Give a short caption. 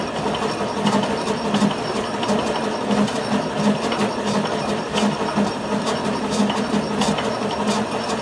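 Metal lathe running with a thread tap turning in the chuck, hobbing teeth into a gear blank that spins against it on the tool post: a steady, fast mechanical chatter of cutting.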